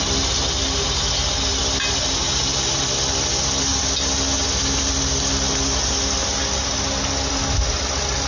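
Doughnuts being lowered into hot oil in a cast-iron Dutch oven with a wire spider strainer: a sharp metal click about one and a half seconds in, a lighter one later and a soft thump near the end, over a steady high hiss.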